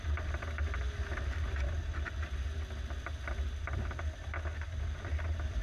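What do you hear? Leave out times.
1987 Suzuki SJ413's four-cylinder engine running as it drives over rough off-road ground: a steady low rumble with frequent clatter and knocks throughout.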